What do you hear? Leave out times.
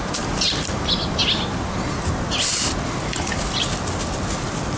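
Very young Shiba Inu puppy, under four weeks old, whimpering in short high squeaks that bend in pitch.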